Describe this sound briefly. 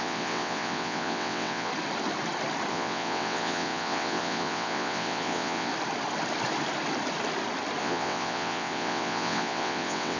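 Shallow, rocky river flowing over stones: a steady rush of running water.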